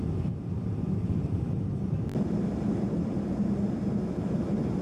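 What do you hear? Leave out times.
Jet airliner cabin noise during the takeoff run and climb: the engines at high power give a loud, steady rumble mixed with rushing air.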